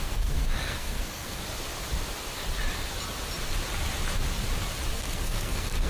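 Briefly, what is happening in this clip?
Wind buffeting the microphone outdoors: a loud, gusty low rumble under a steady hiss.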